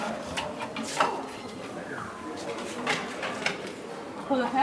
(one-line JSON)
{"title": "hjärta to hjärta, huge 2nd hand boutique", "latitude": "58.43", "longitude": "15.61", "altitude": "38", "timezone": "GMT+1"}